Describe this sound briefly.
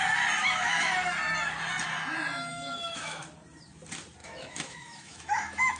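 Rooster crowing.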